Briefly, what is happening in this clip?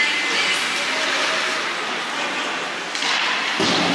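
Ice hockey play in an arena.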